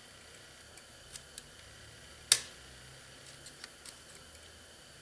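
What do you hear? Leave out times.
Piston ring expander pliers and a piston ring being handled on a piston.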